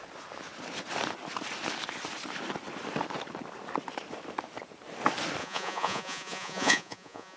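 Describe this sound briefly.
Canvas fabric and webbing straps of a Savotta backpack rustling as it is handled, with many sharp plastic buckle clicks.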